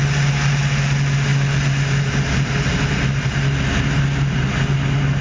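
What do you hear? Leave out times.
Wolf Pitts Pro aerobatic biplane's piston engine and propeller running hard with a steady drone, heard from a camera on the wing with a dense rush of wind over the microphone.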